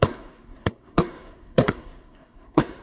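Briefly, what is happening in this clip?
Fireworks battery firing a rapid volley of aerial shots.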